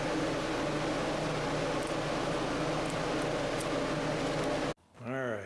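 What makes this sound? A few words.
fan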